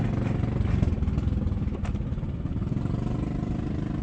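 A small engine running steadily: a low, even drone with a rapid pulse. A single faint click comes about two seconds in.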